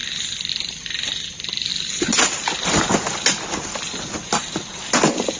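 Night insects chirping in a steady pulsing chorus. About one and a half seconds in it is broken by a run of sharp clatters and rustles, the loudest around three and four and a half seconds in.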